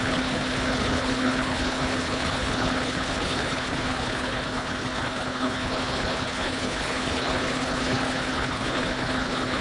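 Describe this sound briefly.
Skyhunter RC plane's motor and propeller running steadily in flight, heard from the camera mounted on the plane: a constant hum over a broad rush of air noise.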